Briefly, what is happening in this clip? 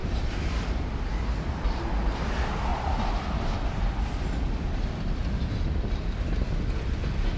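Freight train cars (boxcars and covered hoppers) rolling past close by: a steady heavy rumble of steel wheels on rail, with scattered sharp clicks as the wheels pass over rail joints.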